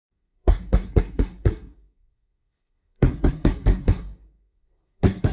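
Hard knocking on a wooden door: three bursts of five or six rapid, loud knocks, about four a second, with short pauses between.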